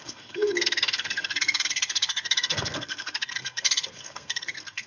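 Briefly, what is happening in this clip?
Budgerigars chattering.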